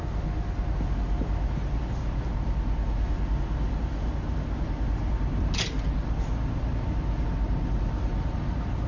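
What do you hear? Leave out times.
Steady low rumble of harbour and city background noise.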